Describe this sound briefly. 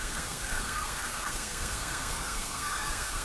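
A flock of geese honking as it flies past, faint, with many short calls overlapping and following one another throughout.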